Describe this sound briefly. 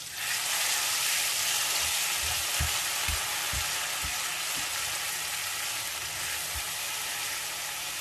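Blended spice paste of chilies, garlic and shallots sizzling in hot oil as it is sautéed, with a spoon stirring and now and then knocking against the pan.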